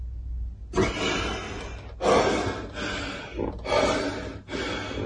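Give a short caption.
A bodybuilder breathing heavily while flexing through poses.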